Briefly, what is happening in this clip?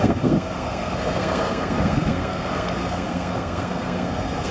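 Wind buffeting the microphone in gusts over the wash of small waves at the shoreline, with a steady low hum underneath from a large container ship's engines.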